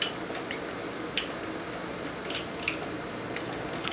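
About half a dozen small, sharp clicks and taps of Bandai Soul of Chogokin GoldyMarg figure parts being handled and fitted together against the clear stand.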